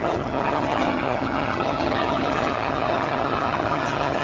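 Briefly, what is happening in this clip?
Helicopter flying overhead, its rotor and engine noise steady and loud.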